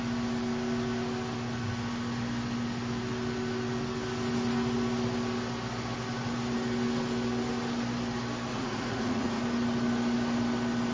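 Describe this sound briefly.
Steady electrical hum with a faint whir from shop machinery running, holding one even pitch with no change or strokes.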